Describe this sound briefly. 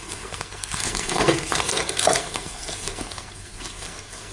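Deflated vinyl inflatable punching bag being unfolded and smoothed flat by hand, its thin plastic crinkling and rustling in irregular bursts.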